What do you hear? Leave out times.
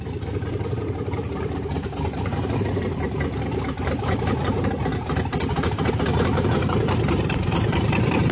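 Overhauled 2000 Corvette 5.7-litre LS1 V8 with a TSP Madd Max camshaft running on an engine test stand. It idles.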